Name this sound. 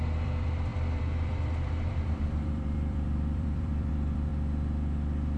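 tractor engine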